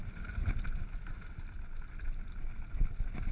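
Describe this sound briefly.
Mountain bike riding over a rough dirt trail: an uneven rumble and rattle from the tyres and bike over the ground.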